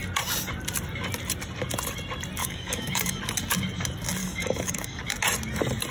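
A spoon mashing and stirring thick potato-and-eggplant chokha in an aluminium pressure-cooker pot. It knocks and scrapes against the pot's sides and bottom in irregular sharp taps, a few clearly louder, over a low steady hum.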